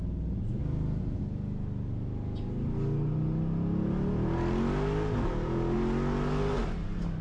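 Jeep Grand Cherokee SRT's V8 heard from inside the cabin. It pulls steadily, then accelerates hard from about three seconds in, with a gear change midway through the pull, and eases off near seven seconds.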